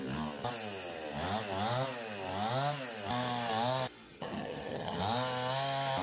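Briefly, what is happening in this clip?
Chainsaw cutting into a driftwood log, its engine note rising and falling over and over as the chain bites into the wood and eases off.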